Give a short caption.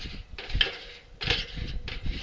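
The cooking grate of a kettle charcoal grill being scraped clean.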